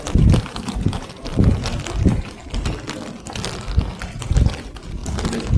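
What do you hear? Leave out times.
Handling noise from a phone being carried by someone walking: irregular rustling, knocks and low thumps from the mic, along with footsteps.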